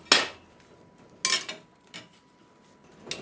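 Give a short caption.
Steel workshop handling on a steel table.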